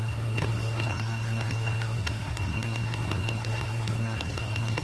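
Steady drone of a Cessna 172E's Continental O-300-D six-cylinder engine and propeller in flight, heard from the cabin. A thin steady high tone and a scatter of faint clicks sit over the drone.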